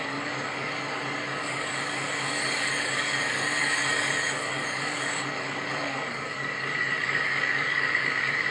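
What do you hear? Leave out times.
Electric hydraulic pump of a 1/14-scale RC hydraulic Volvo excavator whining steadily while the boom and bucket are worked, its strength rising and falling several times as the load changes.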